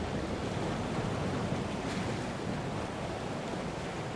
Île Renote, Trégastel, France - Waves crushing on a rock [Ile Renote ]
Marée montante. les vagues viennent s'écraser contre le flanc d'un rocher.
Rising tide. the waves crash against the side of a rock.
April 2019.